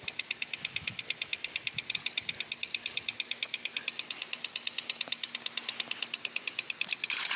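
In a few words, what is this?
sprinkler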